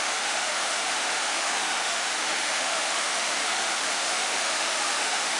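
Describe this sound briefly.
Waterfall dropping through a hole in a sandstone rock overhang into a pool, giving a steady rushing hiss of falling water.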